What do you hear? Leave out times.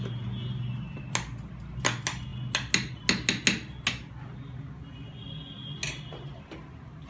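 A steel spoon clinking against a stainless steel mixer-grinder jar.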